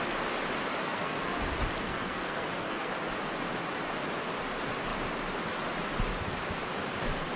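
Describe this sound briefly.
Steady rush of the Virgin River's flowing water through the canyon, with wind buffeting the microphone in a few low gusts.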